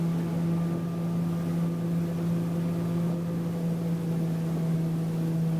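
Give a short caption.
Motorboat engine running steadily at speed, under the load of towing an inflatable tube, heard from aboard. Its steady hum is laid over the rush of the wake and spray behind the boat.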